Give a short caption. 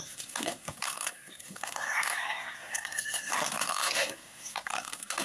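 Hands crushing and crumbling dry dirt chunks in a plastic tub: irregular crunches and gritty crumbling as the lumps break and the dust pours down.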